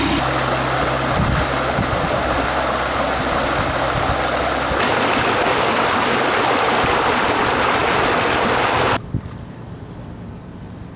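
Floodwater pumped out of a large discharge hose into a flooded street: a steady, loud rush of churning water, with a low engine hum beneath it in the first few seconds. About nine seconds in it cuts off abruptly to a much quieter background.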